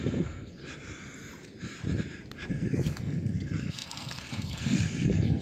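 Footsteps on a dirt path with camera handling noise: soft, uneven thumps and rustles over faint outdoor ambience.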